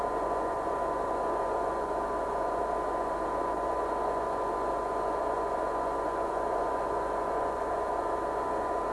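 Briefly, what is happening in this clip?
A steady hum and hiss with a faint constant tone.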